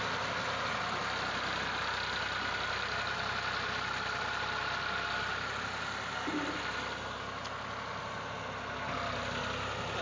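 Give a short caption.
Farm tractor's diesel engine running steadily at low speed, pulling a fully loaded sugarcane trolley.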